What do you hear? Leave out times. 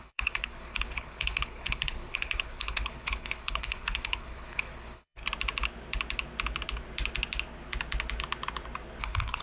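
Fast, continuous typing on a DZ60 60% mechanical keyboard with lubed and filmed JWick Red linear switches, PBT doubleshot Cherry-profile keycaps and a polycarbonate plate in a foam-filled aluminium case: a dense run of keystrokes.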